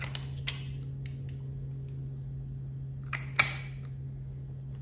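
Tools being handled on a shop bench: a few sharp clicks and clinks, the loudest near three and a half seconds in with a short ring, over a steady low hum.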